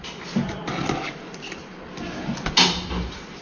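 Hands opening a cardboard box, fingers picking at and peeling the packing tape on its top, with scattered scratching and a louder tearing sound about two and a half seconds in.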